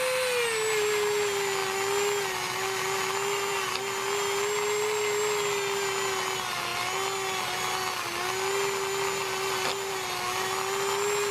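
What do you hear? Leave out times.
Handheld rotary tool running at high speed as its small wheel grinds rust off a steel ball.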